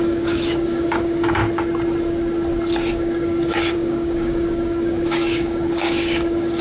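Kitchen knife dicing red bell pepper on a wooden cutting board: irregular sharp knocks of the blade against the board, over a steady low hum.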